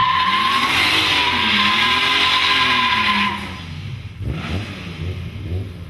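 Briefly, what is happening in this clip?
A drift car's engine revving up and down during a burnout.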